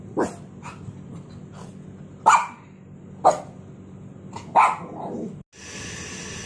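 Dogs playing rough, with four sharp barks and a few smaller yips over about five seconds. About five and a half seconds in, the sound cuts off and a steady hiss takes over.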